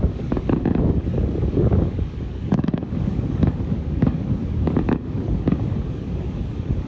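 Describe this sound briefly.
Fireworks shells bursting in the air, many sharp bangs in quick, irregular succession over a steady low rumble.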